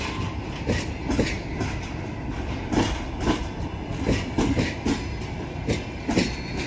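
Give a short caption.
A departing passenger train's coaches rolling past close by, their wheels clicking and knocking over rail joints in a steady stream under a continuous rumble.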